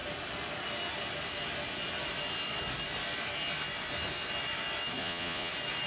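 Haas SL-30 CNC lathe running, its spindle turning a metal part while a turret tool cuts it: a steady machine hiss and hum, with a thin high whine that sets in about half a second in.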